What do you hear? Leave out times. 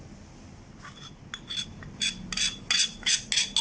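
Rapid light clinking and tapping of a porcelain mortar and spatula against the rim of a glass beaker as powdered chalk is knocked out into hydrochloric acid. The taps come in three runs with short pauses, a faint ringing behind the longest run.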